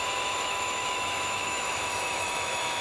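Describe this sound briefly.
Porter-Cable corded circular saw starting up and cutting a half-depth shoulder kerf across a 4x4 post, its motor and blade whine holding steady through the cut.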